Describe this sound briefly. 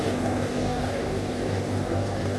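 A boat's engine running steadily, a low even hum.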